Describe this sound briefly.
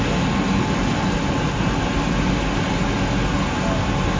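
Steady outdoor street ambience.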